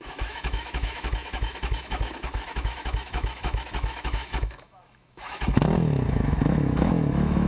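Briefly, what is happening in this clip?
Enduro motorcycle engine being cranked in two bursts that do not catch.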